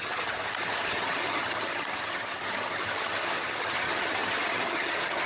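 Steady rushing outdoor noise, with two faint clicks about a second apart.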